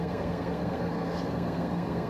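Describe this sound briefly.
A steady machine hum with a low, even drone, unchanging throughout.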